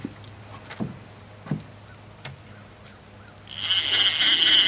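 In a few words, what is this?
fishing reel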